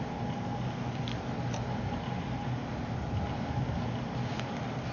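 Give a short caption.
A steady low hum.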